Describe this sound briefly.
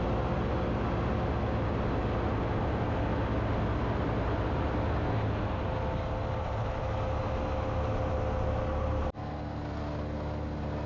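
Massey Ferguson tractor engines running steadily at the silo, driving the forage blower and the wagon unloader that fill it with chopped hay.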